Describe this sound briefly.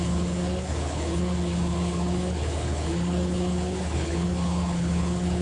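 Large vertical band sawmill running with a steady deep hum.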